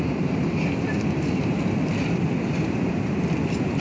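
Steady cabin noise of a Boeing 777-300ER airliner in flight: an even, low rush of engine and airflow noise that does not change.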